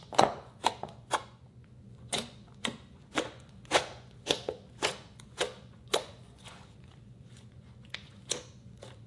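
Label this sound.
slime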